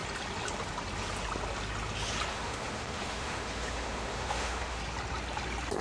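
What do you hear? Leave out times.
Steady rush of running water, with faint scattered ticks.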